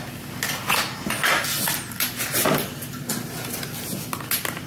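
Paper and plastic packaging rustling and crinkling in short irregular bursts as a small model is unwrapped and its plastic tray handled out of a cardboard box.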